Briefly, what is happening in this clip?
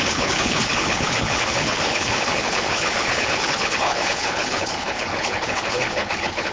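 Concrete pump working steadily as concrete is pumped through the boom hose into insulated concrete forms.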